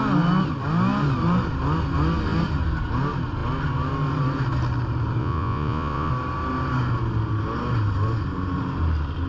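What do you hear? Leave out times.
Yamaha snowmobile engine under throttle while riding, its pitch sweeping up and down with the throttle.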